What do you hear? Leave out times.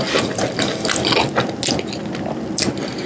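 A person chewing a mouthful of fried chicken topped with marinara, pepperoni and cheese.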